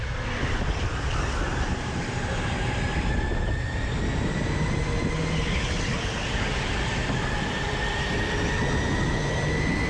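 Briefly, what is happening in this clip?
Electric go-kart's motor whining, its pitch slowly climbing as the kart gathers speed and dropping back as it slows for corners, several times over, above a heavy rumble from the chassis and tyres.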